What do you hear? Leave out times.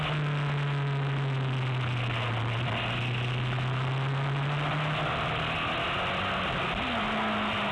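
Honda CBR1000RR inline-four sport bike engine at speed on track, its pitch repeatedly climbing under acceleration and dropping back as the rider changes gear and slows for corners, over steady wind noise.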